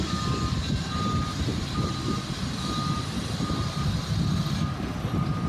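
Backup alarm of a 2007 Pierce Quantum fire engine beeping a little faster than once a second as the truck reverses, over the steady low rumble of its diesel engine.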